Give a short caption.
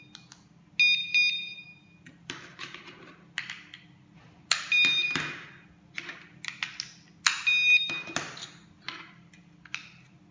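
Battery-powered magnetic door/window alarm units (KS-SF03R) giving short single high beeps now and then as they respond to a key-fob remote.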